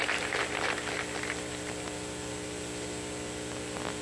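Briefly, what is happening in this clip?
Audience applauding.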